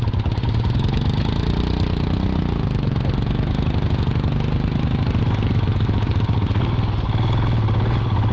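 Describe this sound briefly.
Motorcycle engine running steadily at low speed, its note wavering slightly up and down with small throttle changes.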